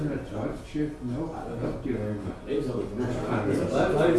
Innsbruck, Österreich - zum toni
zum toni, innsbruck